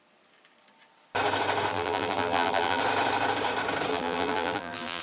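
Benchtop drill press starting about a second in and running steadily as it drills into a weathered timber board; a quieter, different sound takes over near the end.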